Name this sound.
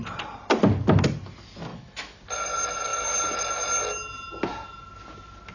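telephone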